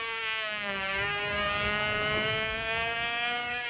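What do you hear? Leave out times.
Small fuel-burning engine of a control-line model aircraft running at full speed in flight.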